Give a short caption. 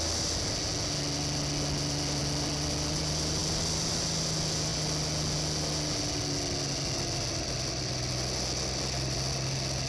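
Motorcycle engine heard from on board while riding, its revs rising and falling repeatedly as it accelerates and eases off, over a steady high hiss.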